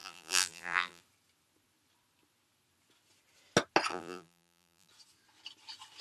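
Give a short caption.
Wooden tongue-depressor stick stirring a casting mix in a mixing cup, scraping around the bottom and sides in irregular scratchy strokes.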